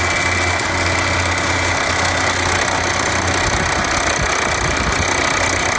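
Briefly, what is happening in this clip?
Electric-motor-driven 20-inch spiral cutterhead planing a slab: a steady, loud machining noise with a high whine over a low hum.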